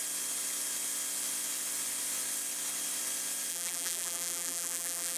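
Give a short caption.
Ryobi 2000 W electric pressure washer running, its motor and pump giving a steady hum under the hiss of the high-pressure jet from the narrow pinpoint nozzle.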